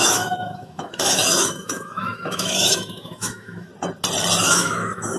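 A slotted metal spoon scraping against the inside of a metal kadhai as fried peanuts are scooped out of the oil, in about four separate scraping strokes.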